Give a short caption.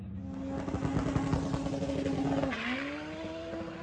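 A drag race car launching down the strip, its engine revving hard through the gears.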